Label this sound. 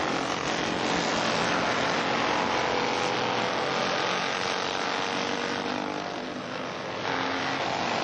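motorcycle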